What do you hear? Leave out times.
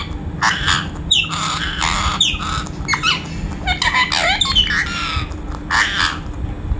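Indian ringneck parakeet chattering and squawking in quick short bursts, with gliding squeaks.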